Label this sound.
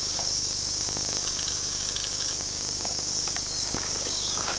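insects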